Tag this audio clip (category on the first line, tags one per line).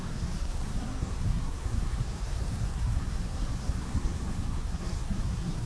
Soundscapes > Nature
nature
alice-holt-forest
raspberry-pi
soundscape
field-recording
phenological-recording
natural-soundscape
meadow